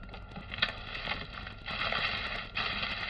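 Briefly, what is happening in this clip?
Small plastic bags of diamond-painting drills crinkling and rustling as hands pull the bundle apart and spread the bags out, with many small clicks throughout.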